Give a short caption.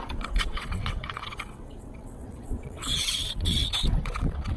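Pink Disney Princess kids' rod and reel fighting a hooked snook.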